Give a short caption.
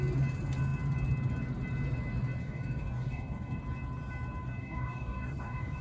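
Railroad grade-crossing bell ringing steadily while the Redlands Arrow passenger train, a Stadler FLIRT diesel multiple unit, approaches.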